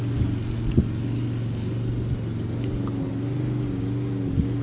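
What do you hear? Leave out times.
A motor hums steadily.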